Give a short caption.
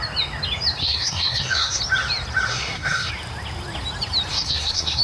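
Male painted bunting singing.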